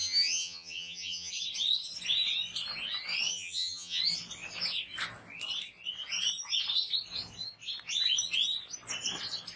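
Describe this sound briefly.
A flock of European goldfinches chirping and twittering continuously, many quick overlapping calls and trills at once.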